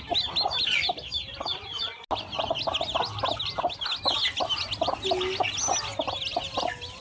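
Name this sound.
chicks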